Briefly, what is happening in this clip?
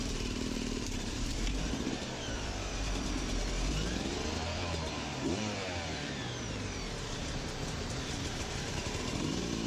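Sherco enduro motorcycle engine revving up and down again and again as the bike works its way up a rocky stream bed, with water splashing under the wheels.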